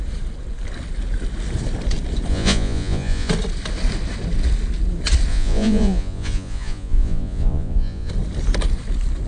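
Wind rumbling on the microphone, with a big musky thrashing and splashing at the side of the boat as the net goes under it; several sharp splashes stand out. A short falling voiced exclamation comes about six seconds in.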